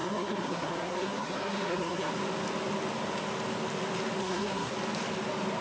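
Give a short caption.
Steady mechanical hum with several held tones over a low rushing noise, unchanging throughout.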